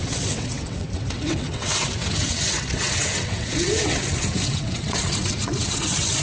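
Crinkling and rustling in short, scattered bursts as store-bought chicken meat is taken out of its wrapping.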